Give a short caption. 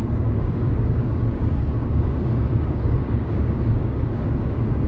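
Car driving at freeway speed, heard from inside the cabin: a steady low rumble of tyre and road noise.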